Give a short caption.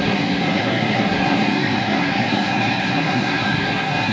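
Cabin sound of a Boeing 737-800's CFM56-7B turbofan engines at takeoff power in the initial climb, heard from a window seat over the wing: a steady drone with a stack of steady tones over it.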